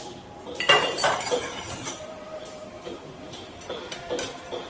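Dishes and utensils clinking and knocking: a cluster of sharp clinks about half a second in, then lighter scattered knocks.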